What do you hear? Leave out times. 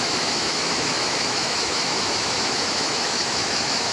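Shallow rocky stream rushing over stones, a steady, even sound of running water.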